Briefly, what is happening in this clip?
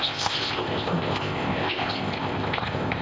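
JCB backhoe loader's diesel engine running steadily under load while its backhoe bucket digs into and lifts broken brick rubble, with bricks rattling and scraping.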